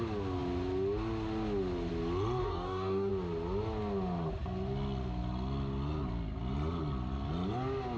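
Side-by-side UTV engine on 45-inch-plus mud tires revving hard again and again under load in deep mud, its pitch rising and falling every second or so as the throttle is worked.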